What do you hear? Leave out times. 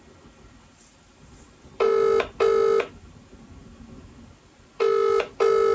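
Telephone ringback tone playing through a smartphone's speaker.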